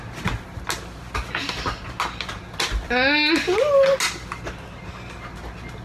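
Thin plastic water bottles clicking and crackling in a scatter of sharp, irregular ticks as they are tipped up and drunk from. About two and a half seconds in comes a short, rising vocal whine.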